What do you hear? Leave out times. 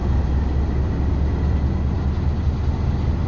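Pakistan Railways diesel-electric locomotive idling while standing still.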